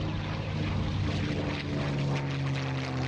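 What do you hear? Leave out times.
P-51D Mustang's Packard-built Merlin V-12 engine and propeller running at display power in a loud flypast.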